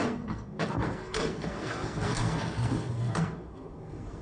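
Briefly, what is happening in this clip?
Metal baking tray slid onto an oven rack and the oven door swung shut: a string of separate clanks and knocks, about eight in all, with a low hum beneath.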